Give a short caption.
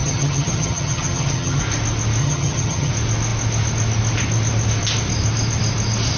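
A steady low hum that slowly grows louder, under a continuous high, rapidly pulsing trill like crickets.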